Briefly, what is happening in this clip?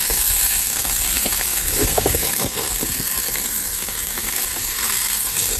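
Steaks and sausage patties sizzling in a hot cast-iron frying pan.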